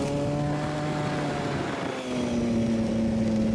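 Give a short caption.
Polaris RZR 850 side-by-side's engine heard from on board while driving a dirt trail, its pitch rising and falling again and again as the throttle opens and closes.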